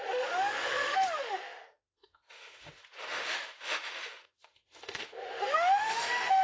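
Stand mixer motor run in two short bursts, each rising in pitch as it spins up and falling as it winds down, beating cookie dough. Between the bursts, a paper bag rustling as cacao nibs are poured into the bowl.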